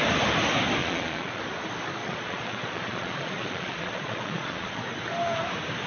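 Steady rush of a forest waterfall, getting a little quieter about a second in.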